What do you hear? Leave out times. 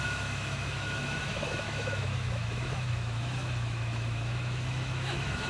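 A small kitten meowing a few times, thin rising and falling calls.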